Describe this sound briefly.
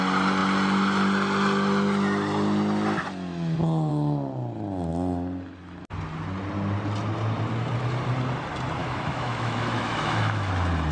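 Honda Civic EJ9 running through its freshly fitted custom exhaust as it drives past, revving up and easing off several times.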